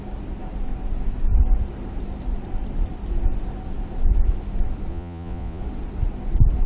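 Computer mouse clicking, a quick run of light clicks about two to three and a half seconds in, with a few low thumps between and a faint steady hum underneath.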